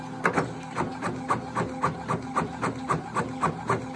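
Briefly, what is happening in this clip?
Epson L1455 inkjet printer printing.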